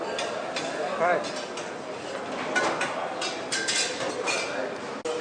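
Cutlery and dishes clinking and clattering at a restaurant buffet: repeated short, sharp clinks over the steady hubbub of a dining room.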